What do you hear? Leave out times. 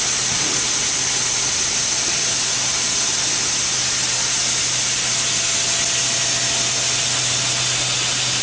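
Log sawmill cutting through a large log: a pitched whine that wavers and dips again and again, over a steady machine hiss and hum.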